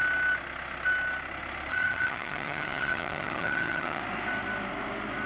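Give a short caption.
Komatsu WB93R-5 backhoe loader's diesel engine running under work.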